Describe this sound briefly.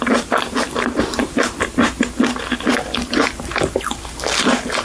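Close-miked biting and chewing of a shine muscat folding cake, soft cake and cream with green grapes. It is a continuous quick run of small mouth clicks and smacks, with crunchy bites among them.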